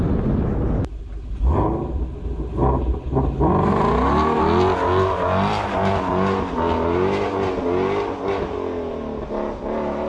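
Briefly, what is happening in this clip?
Ford Mustang Shelby GT350's 5.2-litre flat-plane-crank Voodoo V8 exhaust on a drive. The revs rise and fall over and over.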